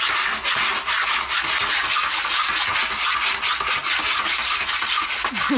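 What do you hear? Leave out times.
A cat digging in pellet cat litter in a plastic litter tray: a run of quick, rapid scratching and raking strokes as the paws rake the pellets and scrape the tray bottom.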